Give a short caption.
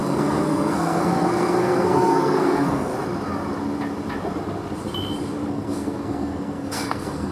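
Diesel engines of a cable logging yarder and grapple machine running under load, revving up and down over and over as logs are hauled up the slope by cable, with a higher whine rising in pitch alongside. A few sharp clanks stand out above the engine noise.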